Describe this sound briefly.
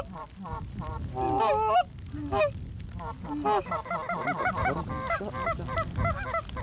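Canada geese honking, many overlapping calls.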